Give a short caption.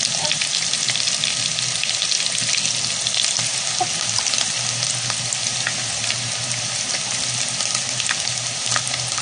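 Omena (small lake fish) frying in a generous amount of hot oil in a metal sufuria while they brown: a steady sizzle with many small crackles and pops scattered through it.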